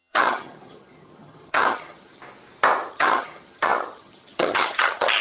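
A slow clap: a handful of single hand claps about a second apart, quickening near the end into faster clapping from several people.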